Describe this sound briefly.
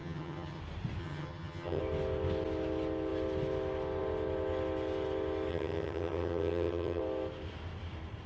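Loaded tank cars of a freight train rolling by with a steady rumble and wheel clatter over the rail crossing.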